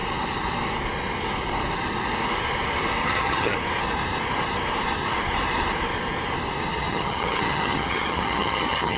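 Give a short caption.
Handheld gas torch burning steadily with a continuous roaring hiss as its flame heats a bronze propeller hub that is under a prop puller's pressure, to expand the hub off the shaft taper.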